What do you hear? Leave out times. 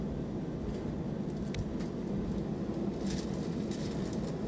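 Airbus A320 cabin noise while taxiing after landing: the engines at idle and the airframe give a steady low rumble with a constant hum.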